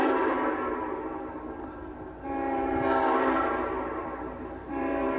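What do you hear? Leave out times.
Ex-Norfolk and Western 1953 S5T five-chime train horn with bronze tabbies, blown in three blasts of one steady chord.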